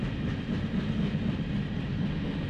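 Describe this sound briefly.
Coal cars of a long freight train rolling steadily past, steel wheels clattering and rumbling on the rails.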